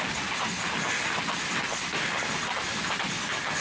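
Heavy battle ropes whipped in waves, slapping the gym floor in a fast, continuous clatter.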